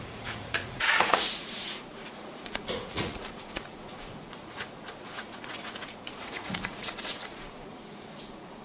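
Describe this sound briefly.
Bakery kitchen work sounds: scattered clicks, taps and knocks of utensils and equipment being handled, over a low steady hum.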